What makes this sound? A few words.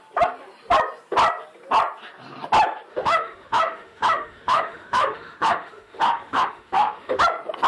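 dog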